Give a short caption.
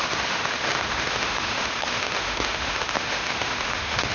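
A steady soft hiss.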